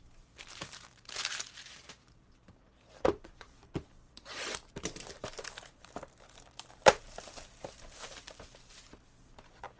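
Clear plastic shrink wrap being torn and crinkled off a trading-card hobby box, in several rustling bursts. Sharp taps of the box being handled come through, the loudest about three-quarters of the way through.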